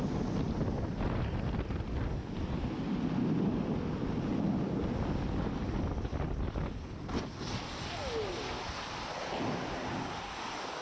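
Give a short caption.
Wind rushing over the microphone with a snow tube sliding and rasping over groomed snow on a ride down a tubing lane.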